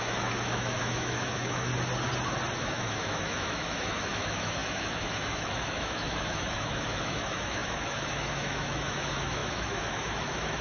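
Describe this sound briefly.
Belanger SpinLite tunnel car wash running on a car.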